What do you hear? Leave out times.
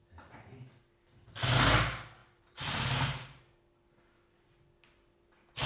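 Cordless drill driving a screw. Several short trigger bursts come first.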